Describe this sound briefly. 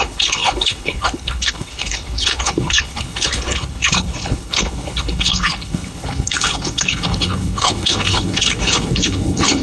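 Chewing and biting fried chicken close to the microphone: a steady run of small crisp crunches and wet mouth clicks.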